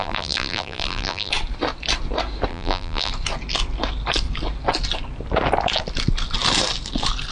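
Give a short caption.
Crunching and chewing of crisp deep-fried enoki mushrooms.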